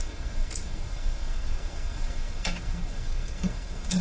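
A few scattered light metallic clicks of small screws and a T-handle hex key being handled and set into the screws of a rifle handguard's clamp, with the loudest pair of clicks near the end as the hex key goes into a screw head.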